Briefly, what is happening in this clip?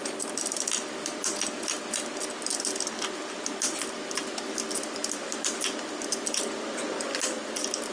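Irregular light metallic clicks and clinks of hand tools and small fittings on top of a 2.5-litre turbo Dodge four-cylinder engine, as the parts still connected to the cylinder head are undone by hand.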